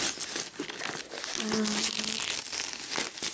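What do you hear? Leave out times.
Packaging of a boxed gift set being torn open by hand: irregular tearing and crinkling in bursts.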